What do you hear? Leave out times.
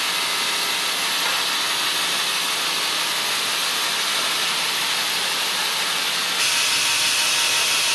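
Sawmill machinery running, including a band saw cutting lengthwise through a log, as a steady, loud, hiss-like din strongest in the high pitches.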